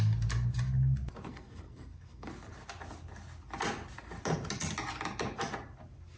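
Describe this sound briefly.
Scattered light clicks and ticks of a metal hose clamp and aluminium duct elbow being tightened by hand onto a planer's dust port.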